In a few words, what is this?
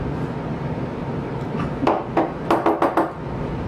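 pen parts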